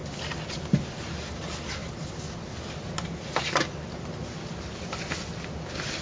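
Short rustles and scrapes of hands in plastic gloves handling the plastic scraper and plastic sheeting, with a single soft knock about half a second in and small clusters of rustling near the middle and near the end.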